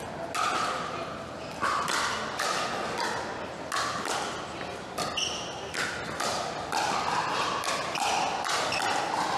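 A pickleball rally: paddles strike the plastic ball back and forth in sharp pops. The hits come faster near the end in a rapid exchange of hard shots, a little bang fest.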